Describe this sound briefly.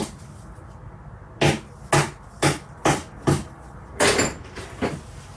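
A hammer tapping a staple down flat into hard wood.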